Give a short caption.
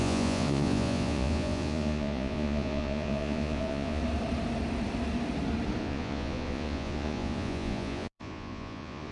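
A Seoul Subway Line 4 electric train pulling out of the platform.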